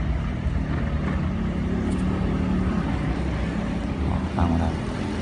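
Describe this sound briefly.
Steady low rumble of street traffic, with a faint engine hum.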